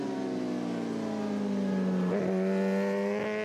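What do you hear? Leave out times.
Racing superbike engines at high revs, the pitch gliding up and down as the bikes accelerate, change gear and pass.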